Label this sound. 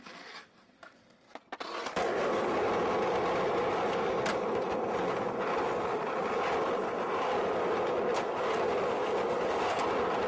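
skateboard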